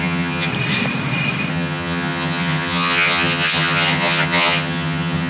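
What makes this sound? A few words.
dry leaves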